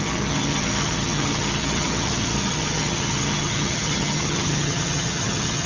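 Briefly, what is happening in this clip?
Wood-Mizer LT35HD band sawmill's engine running steadily.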